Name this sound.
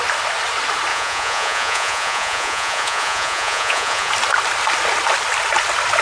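stream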